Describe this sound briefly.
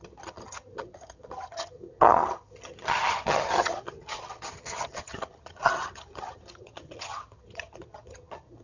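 Close, clip-on-miked eating sounds: irregular chewing and lip smacking.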